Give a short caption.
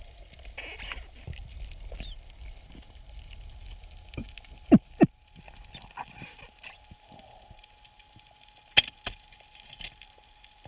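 Underwater sound recorded on a freediver's camera.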